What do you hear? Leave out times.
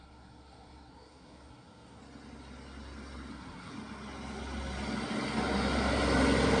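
Plasser Unimat split-head tamping machine running along the rails towards the listener.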